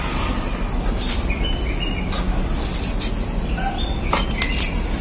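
Labrador pulling and tearing at a coconut's coir husk with its teeth, giving a few sharp clicks. Short high chirps sound in the background.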